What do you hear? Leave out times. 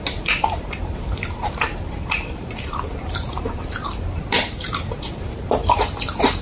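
Close-miked eating sounds of jajangmyeon (Korean black bean noodles): wet chewing and mouth smacks, with many sharp clicks.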